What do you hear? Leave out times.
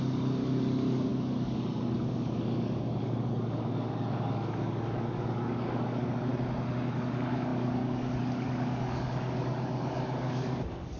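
MotorGuide Xi3 electric trolling motor running with a steady hum over low wind rumble.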